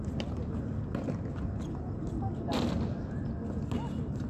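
Basketball bouncing on a hard outdoor court: single sharp thuds about a second apart, with one louder, longer hit a little past the middle.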